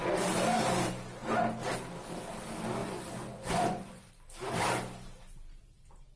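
A 40 mm water jet drive unit running submerged, its motor humming as the jet churns and sprays water in several loud surges. It stops about five and a half seconds in, leaving only faint drips and trickling.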